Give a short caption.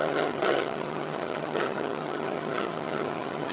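Small scattered clicks and taps of a sheet metal screw and lock washer being handled and fitted by hand, over a steady background noise.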